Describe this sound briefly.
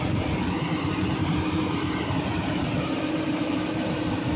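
JCB NXT 215LC crawler excavator running and working.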